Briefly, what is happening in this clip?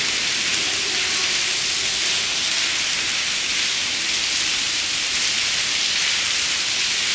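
Steady rain falling into an open stone courtyard, heard from under the surrounding arcade as an even, unbroken hiss.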